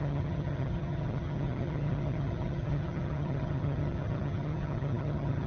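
Jaguar S-Type's 2.5-litre V6 idling steadily, heard at the twin exhaust tailpipes.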